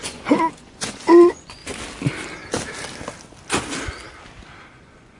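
Footsteps on an earth path with the rustle of a handheld camera: a few separate steps and knocks spread over the first four seconds. A short spoken "so" and a brief sigh-like breath come in the first second and a half.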